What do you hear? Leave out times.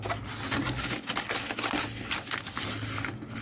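Folded origami paper crinkling and rustling as it is pinched, creased and pressed by hand, in irregular scratchy clicks that come thicker in a few short spells.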